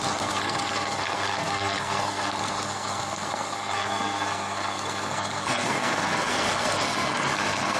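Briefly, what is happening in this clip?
Electric hand mixer running steadily.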